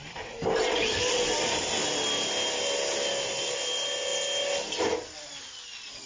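A handheld electric power tool runs for about four seconds, then is switched off and winds down with a falling whine.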